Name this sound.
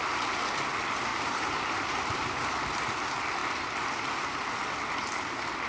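applause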